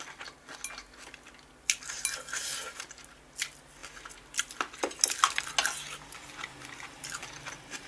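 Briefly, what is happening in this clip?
Close-up crunchy chewing of spicy pork cartilage (odolppyeo), with many small clicks and crackles, and utensils clinking on dishes now and then.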